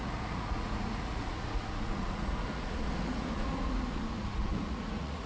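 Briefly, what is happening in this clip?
Steady road traffic noise: a low, even rumble of passing cars.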